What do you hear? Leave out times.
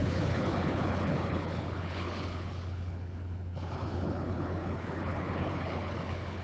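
Sea waves washing against the shore.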